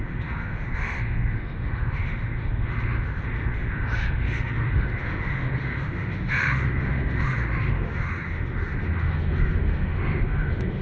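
Many birds calling over and over in short arched calls, one call standing out louder about six and a half seconds in, over a steady low rumble.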